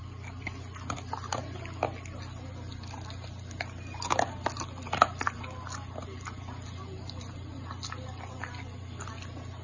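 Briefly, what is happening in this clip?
American Cocker Spaniel crunching small pieces of dry kibble taken from a hand.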